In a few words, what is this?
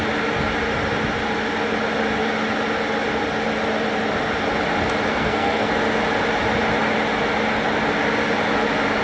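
locomotive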